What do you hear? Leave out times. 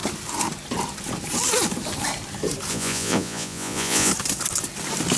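A fabric bag being handled and shifted in a boat: irregular rustles and a few sharp knocks, over a steady low rumble of wind on the microphone.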